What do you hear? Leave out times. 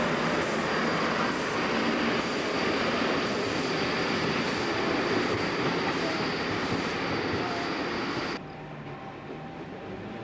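A diesel train passing close by.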